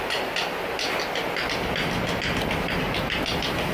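Footsteps crunching dry leaves and grit on an old wooden cabin floor: light, irregular clicks and crackles, about four or five a second, stopping just before the end.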